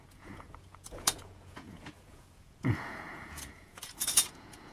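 Scattered metal clicks and light rattling from an alpine touring ski adapter worked by hand as its elevator bushings are pressed out, with a quick cluster of clicks near the end.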